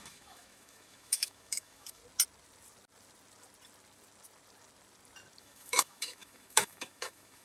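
A spoon knocking and clinking against a stainless steel pot as rice is layered in: a few short, sharp knocks about a second in, then another cluster about five and a half seconds in.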